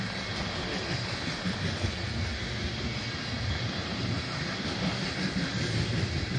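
A freight train's coal cars rolling past on steel wheels: a steady rumble of wheels on rail.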